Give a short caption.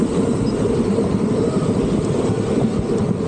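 Wind and road noise on an action camera's microphone while riding a bicycle in city traffic: a steady low rushing noise with no let-up.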